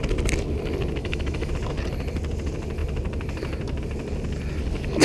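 Wind buffeting the camera microphone: a steady low rumble with a rapid flutter. A short bit of voice comes in near the end.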